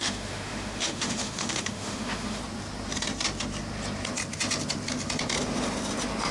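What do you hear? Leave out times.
Knife scraping and cutting into a raw beetroot.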